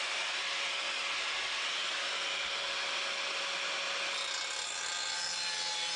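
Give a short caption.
Electric angle grinder with a cut-off wheel cutting through sheet metal: a steady high motor whine that sags in pitch as the wheel bites into the metal.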